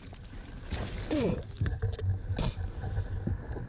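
Mountain biker down in the dirt after a crash: a short groan about a second in, among scuffing and rustling of body and bike on the gravel, with a sharp knock a little later.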